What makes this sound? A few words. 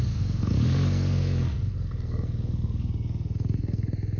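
motorcycle engine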